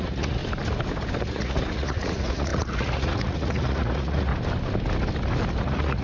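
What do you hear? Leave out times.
Wind rushing over the microphone of a camera riding a harness-racing sulky at racing speed: a loud, steady rush with a heavy low rumble.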